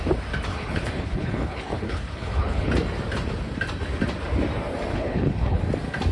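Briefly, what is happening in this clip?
Freight cars rolling past.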